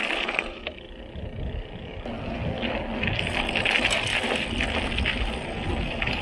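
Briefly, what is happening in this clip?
Montra Rock 2.1 mountain bike setting off on a rough dirt trail.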